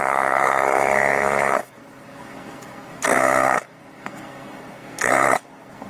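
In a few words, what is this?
vacuum pump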